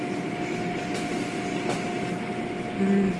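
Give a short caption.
Automatic tunnel car wash running: a steady churn of spinning cloth brushes and water spray over a constant machinery hum.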